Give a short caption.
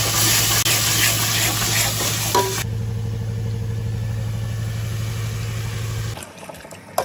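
Steel ladle scraping and knocking against an aluminium pot while curry masala and chicken are stirred.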